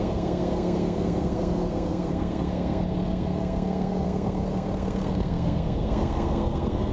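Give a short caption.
Kawasaki KLX300 dirt bike's single-cylinder four-stroke engine running at a steady cruising speed, heard from the rider's helmet, with a rush of wind on the microphone.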